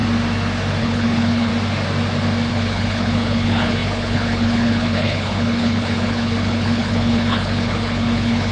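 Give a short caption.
Steady droning hum inside an electric train carriage standing still, with a constant low tone from the carriage's running equipment and ventilation.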